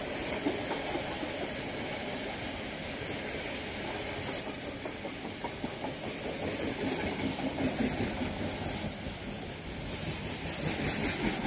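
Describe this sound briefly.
Wagons of a long container freight train rolling past: a steady rumble of steel wheels running on the rails.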